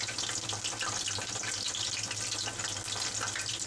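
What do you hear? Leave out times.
Vegetable tempura, battered eggplant among the pieces, deep-frying in a pot of hot oil: a steady, dense crackling sizzle.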